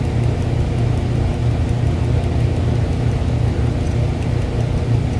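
A steady low mechanical hum, even and unchanging, with no distinct clicks or taps.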